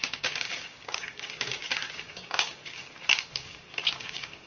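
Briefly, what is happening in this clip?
Green slime packed with foam beads and small coloured bits being squeezed and kneaded by hand, giving irregular soft crackles, clicks and squishes, with a few louder handling bursts.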